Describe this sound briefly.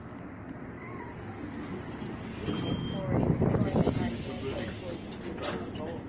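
City bus pulling in at a stop.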